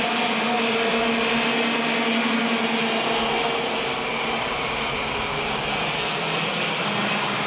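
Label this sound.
go-kart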